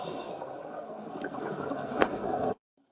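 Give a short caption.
Scuba diver breathing through a regulator underwater.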